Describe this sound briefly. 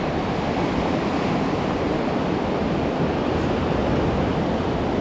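Steady, even rush of surf washing onto a sandy beach, mixed with wind.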